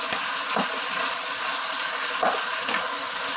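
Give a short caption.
Chicken pieces with onion, garlic and ginger sizzling steadily in oil in a frying pan as they brown.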